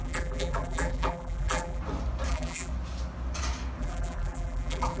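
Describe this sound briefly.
Irregular small metallic clicks and taps as a drain valve on a central-heating pipe is worked open with a hand tool.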